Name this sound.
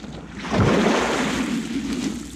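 sea waves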